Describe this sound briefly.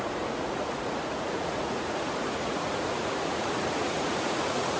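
Steady, even rushing ambient noise with no distinct events.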